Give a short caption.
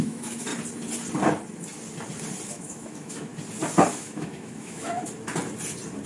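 A Vivo V25e smartphone being handled on a rubber repair mat: a few sharp knocks and taps as hands press on and grip its back glass panel.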